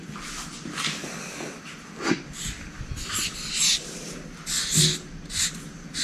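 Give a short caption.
Felt-tip marker writing capital letters on a sheet of paper on a hard countertop: a series of faint, short scratchy strokes.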